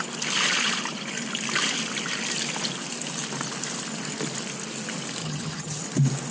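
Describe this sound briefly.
Water trickling and dripping in short irregular bursts as a wet carp cradle and sling are handled.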